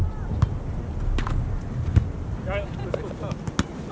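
Wind buffeting the microphone, heaviest at first and then easing, with a few sharp slaps of hands striking a volleyball during a rally and a brief shout from a player.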